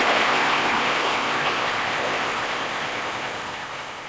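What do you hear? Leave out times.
Flowing river water, a steady even rush.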